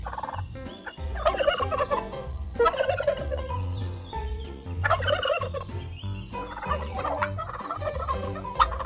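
Domestic turkeys gobbling in a series of rapid, warbling bursts, several birds calling over one another, over a steady pulse of low bass notes.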